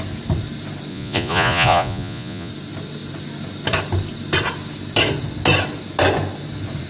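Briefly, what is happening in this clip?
Irregular sharp knocks and clinks of hard objects being handled, some with a short ringing tail.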